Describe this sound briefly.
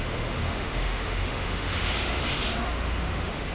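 City street traffic: a steady low rumble of vehicles.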